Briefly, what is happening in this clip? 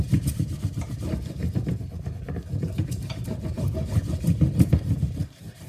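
The back of a spoon rubbed hard and fast over paper on a wax encaustic panel, burnishing a photo transfer: a continuous scraping rub made of quick strokes.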